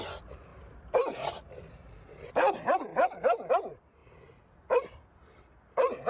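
A large dog barking in warning: one bark about a second in, a quick run of five or six barks around the three-second mark, then one more near the end.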